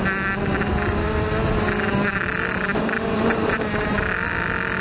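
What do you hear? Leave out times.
Blade 200QX quadcopter's motors and propellers buzzing, heard from a camera mounted on the craft. Several motor tones slide up and down and cross each other as the throttle changes.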